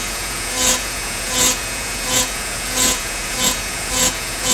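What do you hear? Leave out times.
Handheld engraving drill grinding into an optical crystal glass block in short, regular rasping strokes over the drill's steady hiss.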